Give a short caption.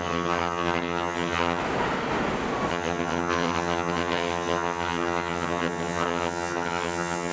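R68 subway train running past the platform of an underground station: a steady loud rumble and clatter of steel wheels on the rails.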